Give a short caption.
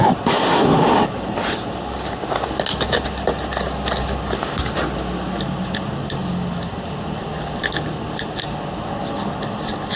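Irregular small clicks and scrapes of parts and tools being handled.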